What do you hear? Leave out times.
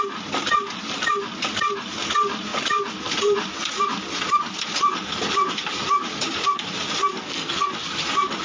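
Old Ruston Hornsby diesel engine running at slow speed.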